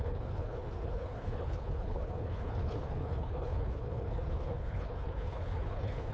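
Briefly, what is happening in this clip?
A vehicle running steadily: a constant loud rumble with a steady hum over it.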